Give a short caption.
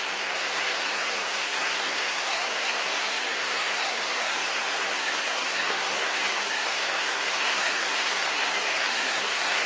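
A steady, even rushing noise with no breaks.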